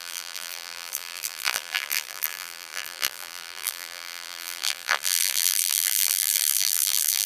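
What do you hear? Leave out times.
Scattered scratching and clicking as the rusty parts of an old Stanley Bailey No.5 hand plane are handled and scrubbed.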